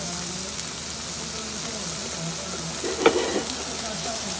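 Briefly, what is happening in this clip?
Ika-yaki and udon sizzling steadily on a large iron teppan griddle.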